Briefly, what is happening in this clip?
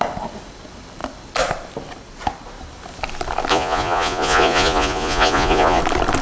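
A few sharp taps on a glass bowl.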